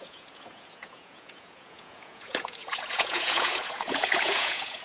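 A hooked pike thrashing at the surface beside the boat, splashing hard for about two and a half seconds from roughly halfway in.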